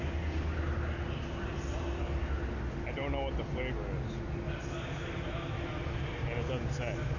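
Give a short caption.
Steady city-street background noise.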